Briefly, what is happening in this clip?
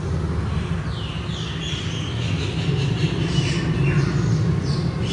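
Birds chirping.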